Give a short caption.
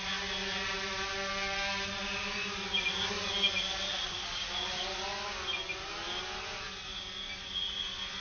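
Micro quadcopter's RC Tiger brushless motors and carbon fiber props buzzing in flight, the pitch wavering up and down as the throttle changes.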